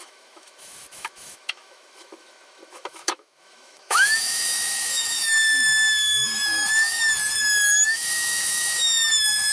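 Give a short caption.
Trim router clamped upside down in a vise, running with a steady high whine as wooden strips are fed over its bit to round their edges. It makes two long passes with a short pause between them. Before it starts there are a few light knocks and taps of wood being handled.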